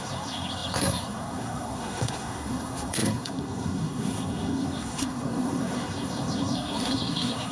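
A few sharp knocks as a jigsaw and ear defenders are set down on a steel workbench, the loudest about three seconds in. Between them a small bird sings quick high trills in the background, a short run near the start and a longer one over the last few seconds.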